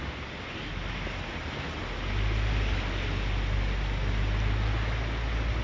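Four-wheel-drive vehicle moving slowly along the wadi track: a low engine rumble comes in about half a second in and grows stronger about two seconds in, over a steady rushing noise.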